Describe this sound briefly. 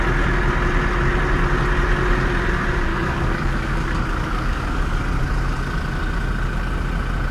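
Car engines idling steadily with a low hum.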